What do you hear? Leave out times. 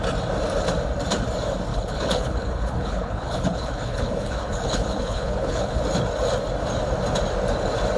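CTA Green Line elevated train running on the steel 'L' structure: a steady rumble with frequent clicks of the wheels over the rail joints.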